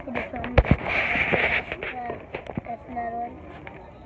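Children's voices in short fragments, with a couple of sharp knocks about a second in from the phone being handled against its microphone.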